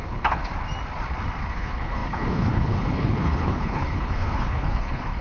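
Motorcycle riding along, its engine running under a heavy, steady rumble of wind on the microphone, with one sharp click just under half a second in.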